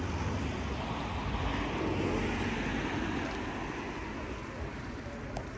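A vehicle passing, its road noise swelling a second or two in and then slowly fading.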